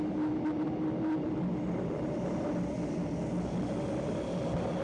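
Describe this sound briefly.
Singapore MRT train running in a tunnel, heard from inside the car: a loud, steady rumble of wheels on rail.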